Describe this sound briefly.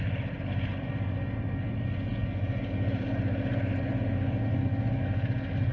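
Four TasRail DQ-class diesel locomotives hauling a freight train, their engine drone growing louder as they approach and pass.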